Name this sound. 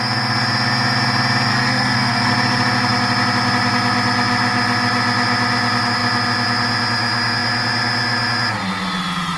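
drone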